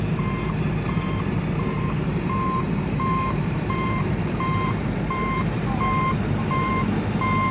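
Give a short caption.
Truck reversing alarm beeping at an even pace, one steady tone repeated, over the steady low rumble of a heavy truck engine running.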